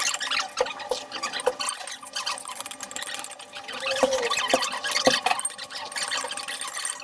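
Metal spoon scraping and clinking against a ceramic bowl, scooping up the last of the rice in a series of small ticks and scrapes.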